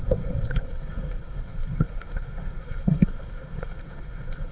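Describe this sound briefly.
Underwater sound picked up by a submerged camera.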